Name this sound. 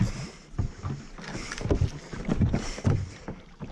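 fish splashing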